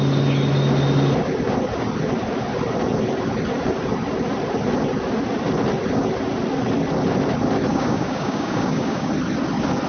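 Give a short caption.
Steady machinery noise in a softboard mill.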